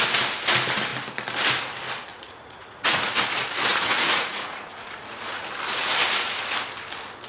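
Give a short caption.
A thin plastic bag crackling and rustling in several loud bursts as a cat scrambles under and onto it, with quieter pauses in between.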